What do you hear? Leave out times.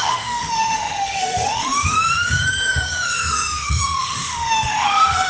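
An emergency vehicle's siren wailing.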